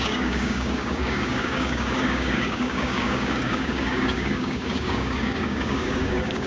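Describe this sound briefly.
A concrete mixer running steadily, a constant rattling drone, under the wet scrape of an aluminium straightedge being drawn back and forth across freshly poured concrete to level it.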